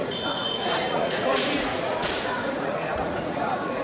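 A ring bell dings once near the start, signalling the start of the round, over the continuous chatter and calls of people around the ring.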